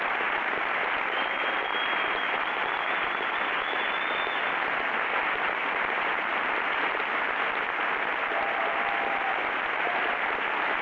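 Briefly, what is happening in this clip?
A large theatre audience applauding, steady and sustained, with a few cheers rising above the clapping.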